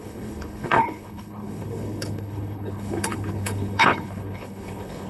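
Chopsticks clinking against ceramic noodle bowls while eating: many faint clicks, with two louder knocks that ring briefly, about a second in and about four seconds in. A steady low hum runs underneath.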